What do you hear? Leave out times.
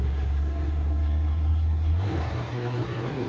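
Arrowhead monster truck's supercharged V8 engine running with a deep rumble.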